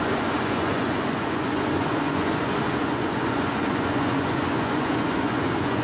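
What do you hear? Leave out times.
Cobbler's shoe-finishing machine running steadily, its spinning buffing wheels and brushes making a loud, even whir as a shoe is buffed against them.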